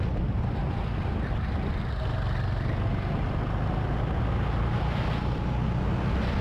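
Go-kart engine running, buffeted by wind noise on the microphone. Its pitch climbs slowly through the second half as the kart accelerates.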